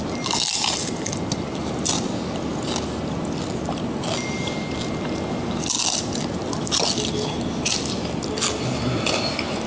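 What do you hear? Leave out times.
Crunching and chewing of crispy pata, deep-fried pork leg with crackling skin, eaten by hand. There are several sharp crisp crunches.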